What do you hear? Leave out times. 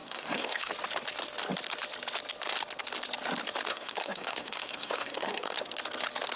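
Scissors snipping through printed paper, with the sheet rustling and crinkling as it is turned.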